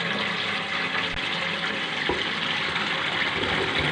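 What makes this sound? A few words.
pouring water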